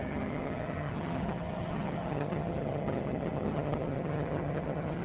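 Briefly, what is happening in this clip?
Motorcycle engine running at highway speed under a steady rush of wind on the microphone. Its pitch climbs slowly and drops back several times.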